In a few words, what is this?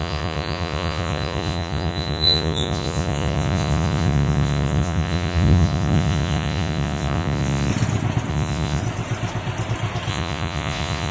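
machine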